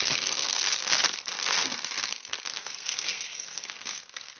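Plastic Lego bricks poured out of a clear plastic bag onto a wooden table: a dense run of small hard clicks and clatters with the bag crinkling, dying away near the end.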